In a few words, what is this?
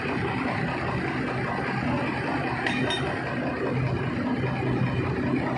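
excavator engine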